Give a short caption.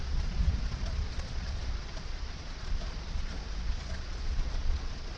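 Thunder rumbling low over a steady hiss.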